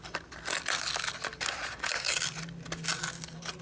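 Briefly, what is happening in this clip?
Plastic blister pack and cardboard backing of a die-cast toy car being pulled apart by hand: crinkling plastic and tearing card.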